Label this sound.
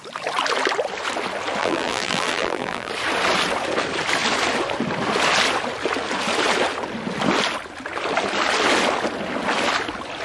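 water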